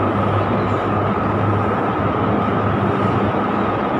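Steady background noise: an even hiss with a constant low hum, unchanging throughout.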